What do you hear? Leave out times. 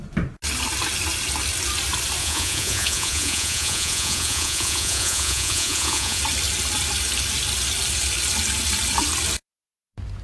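Tap water running in a steady stream and splashing onto a French bulldog puppy held under the faucet.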